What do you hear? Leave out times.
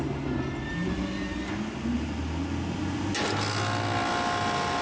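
Outdoor AC condenser unit restarting with a freshly replaced run capacitor.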